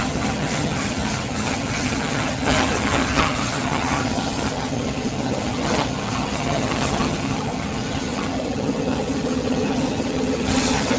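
Car wash machinery running steadily: a motor hum under a constant hiss, with a few brief louder hissing spurts.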